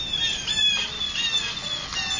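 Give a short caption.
A songbird calling.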